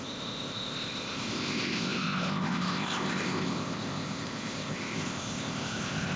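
Tractor engine running with a steady low hum that swells about one and a half seconds in and again near the end.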